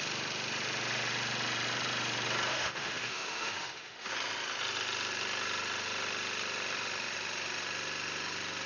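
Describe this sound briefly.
Old-style Ryobi cordless jigsaw cutting slowly through a wooden board with its orbital action on.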